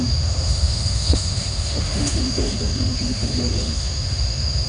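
Steady high-pitched drone of insects, with low, indistinct human voices in the background and a single sharp click about one and a half seconds in.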